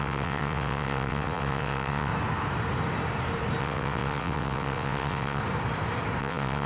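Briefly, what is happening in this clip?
A DB class 218 diesel-hydraulic locomotive passes at speed.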